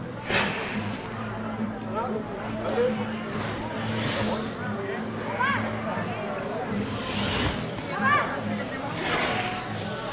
Av. de Castellón, Villafranca del Cid, Castellón, Espanya - Ronda de Sant Antoni 2022
La Ronda de Sant Antoni passa per l'avinguda Castelló. S'escolten els coets dels dimonis i després passa la rondalla i els cantadors de jotes (d'esquerra a dreta).
Castelló / Castellón, Comunitat Valenciana, España, 27 February 2022, ~12:00